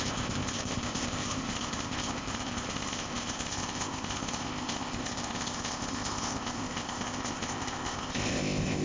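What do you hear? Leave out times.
Petrol engine of a Woodland Mills HM122 portable bandsaw mill running steadily under load as the band blade cuts through a pecan cant.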